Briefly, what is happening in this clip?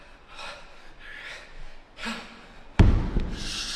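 Kung fu students performing a form together: repeated short, sharp, forceful exhalations with the techniques, punctuated by heavy thuds.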